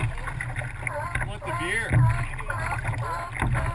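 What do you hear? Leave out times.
Water sloshing and slapping against a kayak's hull as it moves through the water, with irregular knocks, muffled and boomy through a GoPro's waterproof housing.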